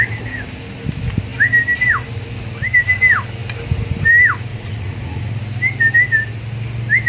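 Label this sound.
whistle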